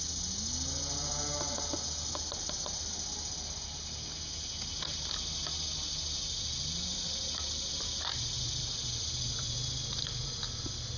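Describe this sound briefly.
Steady high drone of insects.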